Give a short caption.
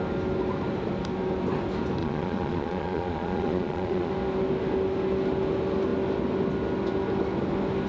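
Motor-car sound inside a JR West 115 series electric train running at steady speed: the traction motors and gearing give a steady hum of constant pitch over the rumble of the wheels on the rails.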